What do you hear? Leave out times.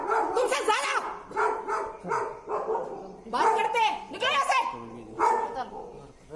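Raised voices in a heated street argument, with a woman shouting.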